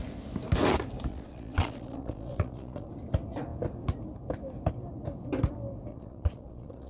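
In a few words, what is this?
exercise ball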